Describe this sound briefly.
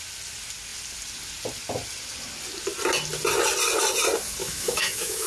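Sliced onions sizzling as they are tipped into hot oil in a metal pot, frying with a steady hiss.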